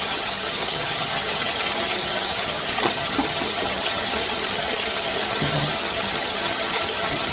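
Oil and spice paste sizzling steadily in an aluminium wok over a gas flame.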